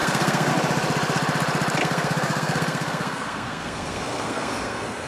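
Motor scooter engine running at idle with an even, fast pulsing beat, then dying away about three seconds in as it is switched off. A single sharp click comes about two seconds in.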